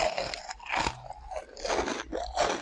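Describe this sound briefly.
Close-miked eating of a matcha-powder-coated dessert.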